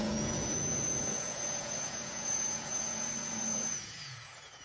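Race truck's boosted engine held at raised rpm on the two-step launch limiter during a two-step check, with a steady high whine over it. About four seconds in it is shut off, and the engine note and whine both fall away as it winds down.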